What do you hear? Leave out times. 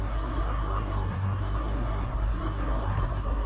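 BMW GS Adventure motorcycle engine running while riding, its pitch rising and falling gently with the throttle over a steady low rumble.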